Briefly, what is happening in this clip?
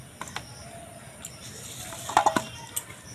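Light knocks and clatters of utensils being handled and set down on the floor: a steel grater laid on a bamboo tray and a boti cutter on its wooden base.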